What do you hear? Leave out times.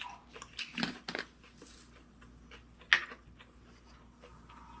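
Tabletop handling sounds.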